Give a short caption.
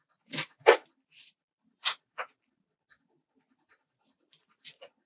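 A sheet of planner stickers being handled on a desk.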